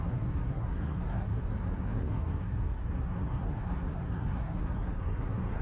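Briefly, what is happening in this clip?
Honda Rebel 500 parallel-twin engine running at a steady cruising speed, a constant low engine note under a continuous rushing noise.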